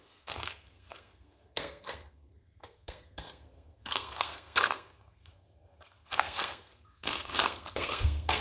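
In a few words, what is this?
pretzels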